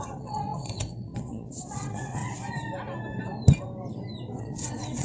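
A cleaver chops once through fish onto a wooden stump chopping block, a sharp knock about two-thirds of the way through, with a fainter tap near the start. Birds call in the background throughout.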